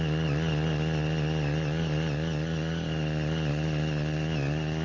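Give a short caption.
Small petrol engine of a Ching Yee CY80 5 HP mini rotary tiller running steadily under load as its six rotary tilling blades churn orchard soil.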